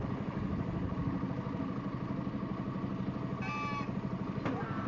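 Motorboat engine running steadily with a fast low pulse. A short high whistle sounds a little over three and a half seconds in, followed near the end by a click and rising and falling calls.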